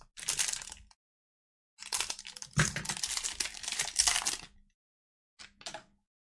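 Foil wrapper of a trading-card pack crinkling and tearing as it is opened by hand, in three bursts: a short one at the start, a longer one in the middle and a brief one near the end.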